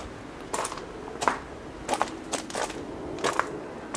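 Footsteps crunching on a loose gravel path at a slow walking pace, a short crunch roughly every half second.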